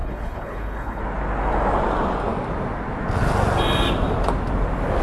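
Motorcycle engine running with road and traffic noise while riding through town traffic, a car passing close about three and a half seconds in. A brief high-pitched tone sounds at about that moment.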